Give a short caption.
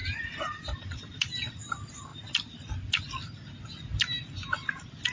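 Chewing and crunching of raw green mango slices dipped in sauce.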